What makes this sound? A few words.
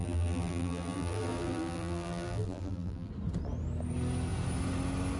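car engine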